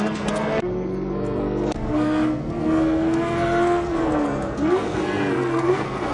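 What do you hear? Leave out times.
Rear-wheel-drive Subaru Impreza's swapped Honda K-series four-cylinder engine revving up and down as the car drifts.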